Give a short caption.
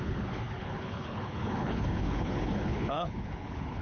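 Low, steady motor-vehicle rumble that swells and eases.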